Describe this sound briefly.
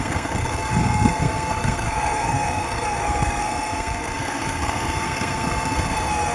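Hydraulic pump of a radio-controlled miniature CAT 320 excavator whining steadily, its pitch dipping briefly now and then as the arm works under load digging soil. Irregular low rumbles and knocks from the machine's movement run underneath.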